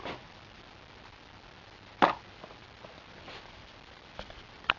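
A few sharp handling knocks and clicks over a faint steady background, the loudest knock about two seconds in, as things in a cardboard box are moved about.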